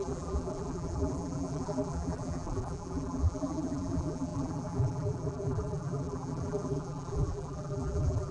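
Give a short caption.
International Harvester farm tractor's engine running at a steady, even speed as it drives along, the engine note holding constant with no revving.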